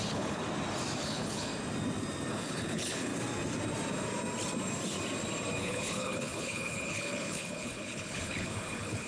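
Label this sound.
tram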